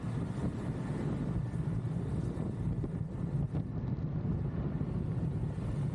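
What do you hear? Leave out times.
Wind rushing over the microphone, mixed with a motorcycle's engine and road noise, while riding at highway speed of about 50 to 60 mph. The sound is a steady, heavy low rumble with no breaks.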